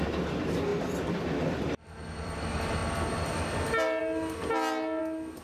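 A passing train rumbles steadily with wheels clacking, cutting off abruptly about one and a half seconds in. Then a Western Maryland diesel locomotive leaving a tunnel rumbles and sounds its multi-note air horn in two short blasts, each under a second, about three and a half and four and a half seconds in.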